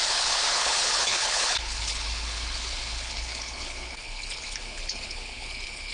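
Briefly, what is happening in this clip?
Hot chicken broth poured from a glass into a pan of toasted rice, hissing and sizzling loudly as it hits the hot pan.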